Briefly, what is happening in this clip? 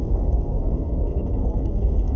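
Underwater ambience: a steady low rumble of moving water, with occasional faint clicks.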